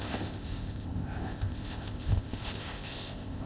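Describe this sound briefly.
A vibrating massage device hums steadily and low throughout a chiropractic Y-strap neck-pull adjustment.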